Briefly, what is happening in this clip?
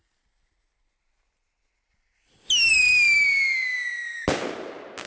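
Trueno firework rocket launching: a faint fizz of the burning fuse.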